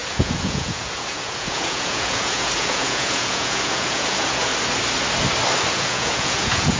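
Torrential rain pouring onto a paved street and parked vehicles: a dense, steady hiss that grows somewhat louder about one and a half seconds in.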